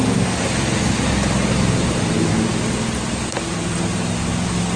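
Vehicle engine running at low speed, with wind noise on the microphone. A short click comes about three and a half seconds in.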